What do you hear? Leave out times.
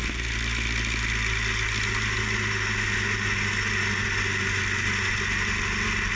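Harley-Davidson Ironhead XL1000's air-cooled V-twin engine running under way on the road, with wind rushing past. The engine note holds steady.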